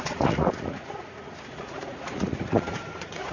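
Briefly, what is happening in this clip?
A flock of domestic pigeons cooing in an enclosed loft, with a few sharp wing flaps as birds take off.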